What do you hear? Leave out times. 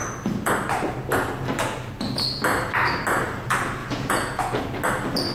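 A table tennis rally.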